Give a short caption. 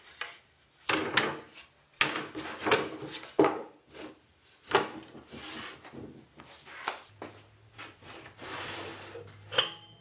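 Wooden strips knocking and clattering as they are handled.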